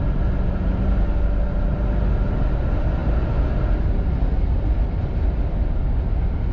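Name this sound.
diesel engine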